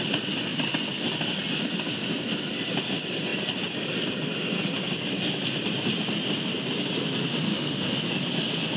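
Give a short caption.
Freight train cars (boxcars, tank cars and centerbeam flatcars) rolling steadily past on the rails, a continuous wheel rumble with a steady high hiss over it.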